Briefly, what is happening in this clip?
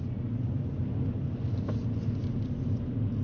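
Car engine and road noise heard from inside the cabin.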